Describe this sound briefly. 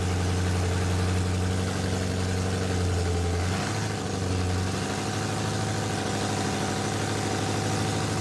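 Supercharged nitro-burning engine of a nostalgia drag roadster being started.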